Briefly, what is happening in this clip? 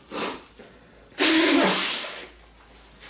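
A man blowing his nose hard into a tissue.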